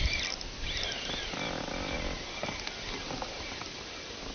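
Playing a hooked pike: a spinning reel being cranked, with water noise and a few sharp clicks, and a low rumble of wind on the microphone about the first half second.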